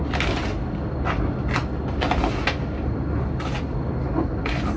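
A spatula stirring dry flour mixture in an orange plastic bowl: about ten short, irregular scraping strokes against the bowl.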